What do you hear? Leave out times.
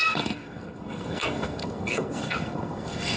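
Irregular knocks and clicks of handling and movement in a workshop.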